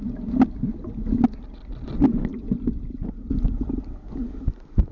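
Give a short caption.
Muffled underwater water noise heard through a waterproof camera housing: low rumbling and gurgling of moving water and bubbles, broken by many sharp knocks and clicks.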